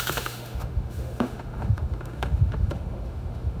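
A handful of light, separate clicks and taps as a small nail-treatment bottle is handled and set down on a wooden tabletop, over a steady low hum.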